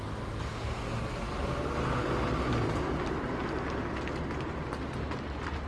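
Outdoor street ambience: a steady traffic rumble that swells about one and a half to two and a half seconds in and then eases off, with a few faint ticks.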